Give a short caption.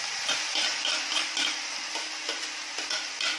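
A steel spoon scraping and clinking against a stainless steel bowl as cooked rice is tipped into a hot pan, over a steady frying sizzle of vegetables.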